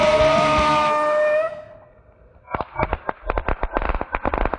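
Small firework rockets hissing with a steady whistle, which cut out suddenly under two seconds in; about a second later an irregular, rapid string of sharp crackling pops begins.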